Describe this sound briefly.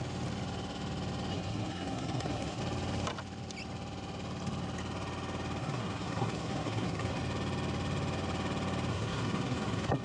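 Small engine idling steadily, with a few brief sharp clicks over it.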